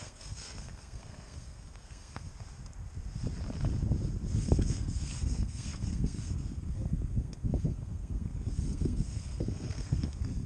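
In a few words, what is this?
wind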